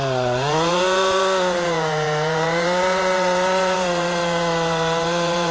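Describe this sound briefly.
Stihl two-stroke chainsaw cutting through a thick dead tree limb at full throttle. Its pitch dips and recovers repeatedly as the bar bogs in the wood.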